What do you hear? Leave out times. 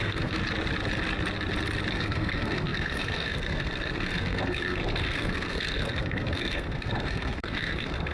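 Benelli Huanglong 600 motorcycle's inline-four engine running at a steady pitch while being ridden.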